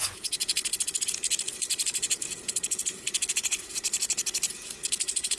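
A small, nearly dried-out ink pad rubbed directly along the edges of paper and fabric scraps: rapid scratchy strokes in several quick runs of about ten a second.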